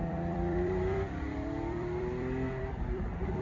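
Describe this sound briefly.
A 2008 Porsche 911 Carrera S's flat-six engine, heard from inside the car, pulls steadily at cruising speed.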